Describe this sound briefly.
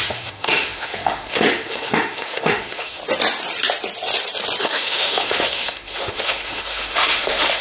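A cardboard product box being opened and its plastic-wrapped contents crinkling as they are pulled out.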